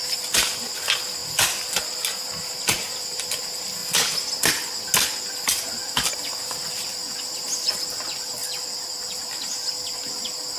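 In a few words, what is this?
hand tool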